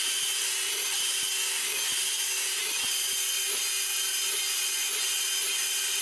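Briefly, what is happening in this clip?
Pencil scratching along a steel rule and square on wood in short, faint strokes.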